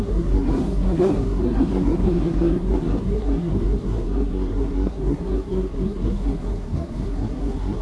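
Big sport motorcycle's engine running at low revs as the bike creeps forward in first gear, its steady note wavering unevenly in loudness.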